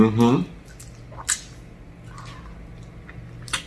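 A short hummed "mm" of enjoyment, then a few wet mouth clicks and smacks as sauce is sucked off a chicken wing bone.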